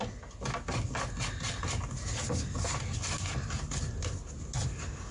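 Plastic trigger-spray head being screwed onto a plastic spray bottle: faint scraping from the threads and handling, with a few small clicks.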